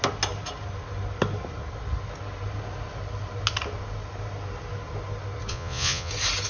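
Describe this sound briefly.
Scattered light metallic clicks and taps of a metal ladle against a stainless steel cooking pot.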